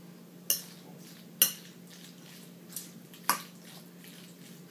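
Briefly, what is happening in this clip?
Metal fork clinking and scraping against a ceramic bowl while eating macaroni and cheese: a soft scrape.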